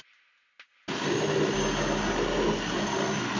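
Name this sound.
reciprocating saw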